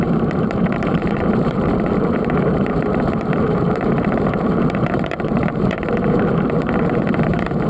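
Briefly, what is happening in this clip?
Steady rush of wind over a bike-mounted camera's microphone, mixed with the road noise of a mountain bike's knobby tyre rolling on asphalt.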